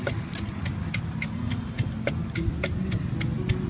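Wooden pestle pounding in a clay mortar: quick, irregular knocks about four a second, a few of them heavier. A steady low engine rumble runs underneath.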